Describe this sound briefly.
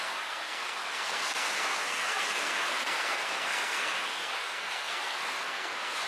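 Small ocean waves breaking and washing up a sandy beach.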